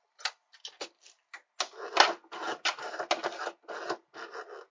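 Sewing machine mechanism clicking and rattling as its handwheel is turned by hand, making slow single zigzag stitches: a series of irregular clicks, growing into busier runs of clicking and rasping about two seconds in.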